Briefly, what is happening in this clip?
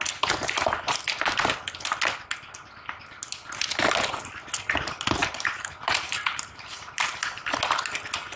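Irregular rustling and crackling clicks from a cast net's mesh and the leaves and debris caught in it being handled and shaken out by hand.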